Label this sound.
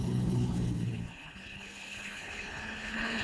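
rally car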